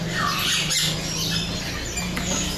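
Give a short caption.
Parrot squawking and whistling.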